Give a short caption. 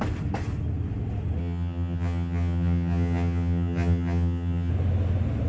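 Twin Cummins LTA50L V16 diesel engines of the locomotive running under load, a steady low drone with the wheels clicking over rail joints, heard through the open window of the coach behind.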